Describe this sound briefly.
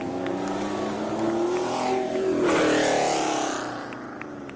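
Hill-climb race car accelerating hard out of a hairpin and passing close by.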